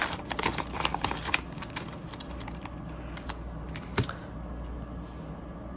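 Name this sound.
plastic envelope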